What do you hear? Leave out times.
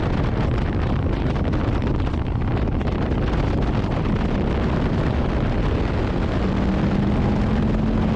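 Heavy wind buffeting on the microphone of a Ducati Monster S4RS ridden at speed, over the bike's engine.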